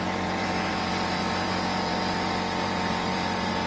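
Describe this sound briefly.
Air compressor running steadily, its motor and pump charging the tank with air.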